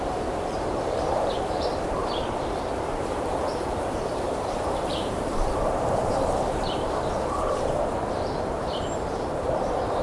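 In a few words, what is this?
bird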